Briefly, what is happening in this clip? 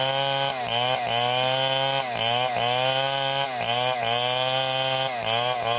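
Power saw cutting through a large piece of wood, its motor running loud and steady under load.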